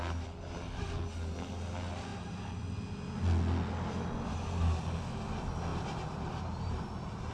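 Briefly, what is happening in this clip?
Blade Fusion 360 electric RC helicopter in flight: steady rotor buzz with a high electric-motor whine over it, its level swelling and dipping as it flies about.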